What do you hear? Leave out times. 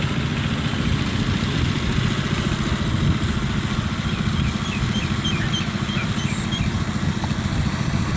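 A small engine running steadily at a low, even pulse, with no change in speed.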